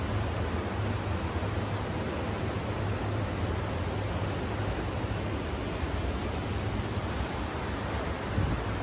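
Steady rushing wind noise across an open cruise-ship deck, with a low hum underneath.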